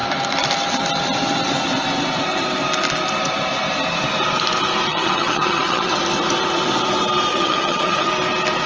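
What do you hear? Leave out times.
Bosch ProPower 2000 W electric meat grinder running steadily while it grinds hard candy balls into powder.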